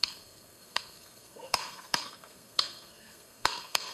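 Wooden paddle rackets hitting a ball back and forth in a fast rally: seven sharp cracks, some in quick pairs, others nearly a second apart.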